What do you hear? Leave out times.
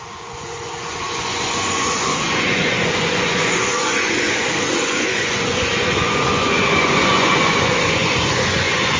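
Two coupled Newag Impuls electric multiple units passing at speed: a rush of wheels on rail that swells quickly and holds loud.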